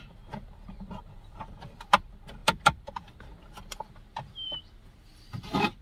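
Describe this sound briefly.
Plastic steering-column trim covers being handled and fitted back on by hand: scattered clicks, taps and rubbing.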